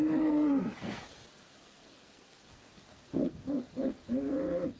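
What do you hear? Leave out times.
Bulls bellowing.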